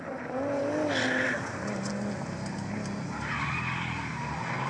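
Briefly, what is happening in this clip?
Drift cars' engines revving hard.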